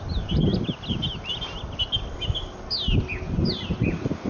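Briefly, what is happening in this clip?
Goslings peeping: a running stream of short, high peeps and downward-slurred whistles, with two brief low thumps.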